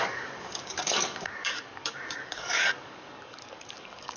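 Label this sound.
cooking pot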